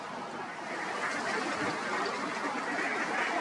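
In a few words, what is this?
waterfowl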